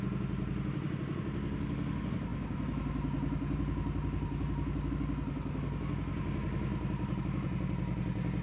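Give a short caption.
2016 Indian Scout's 1133cc V-twin, freshly started, idling steadily on its standard exhaust.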